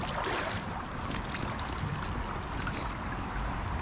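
Steady rush of flowing creek water around a wader, with a brief splash about half a second in.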